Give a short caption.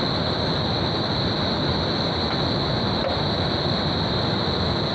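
Crickets chirping in a steady, continuous high-pitched chorus over the even rushing of a river.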